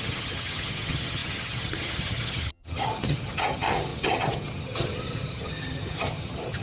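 Steady rain hissing on garden foliage, cut off abruptly about two and a half seconds in. After that, a few short scuffs and clicks, then a quieter steady background hiss with faint insect chirring.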